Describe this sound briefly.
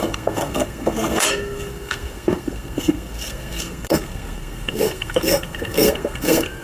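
Kitchen knife blade scraping the skin off raw carrots: runs of quick, rhythmic rasping strokes with short pauses between them.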